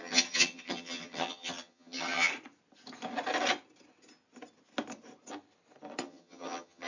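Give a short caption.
Parts of a vintage pressed-steel Tonka toy pickup being handled and pulled apart: an irregular series of short scraping and rubbing sounds of metal parts against each other.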